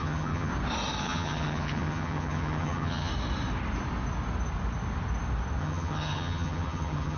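Crickets trilling steadily at one high pitch over a low steady rumble, with three short scuffles as the iguana is handled and pulled free.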